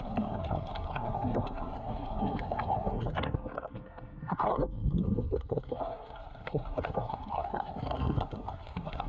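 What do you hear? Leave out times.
Underwater water noise picked up through a camera's waterproof housing: continuous muffled gurgling and sloshing.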